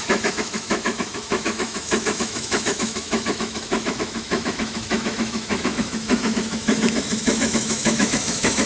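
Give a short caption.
BR Standard 9F 2-10-0 steam locomotive No. 92212, a two-cylinder engine, working a passenger train: a rapid, steady rhythm of exhaust beats that grows louder as it approaches and passes close by.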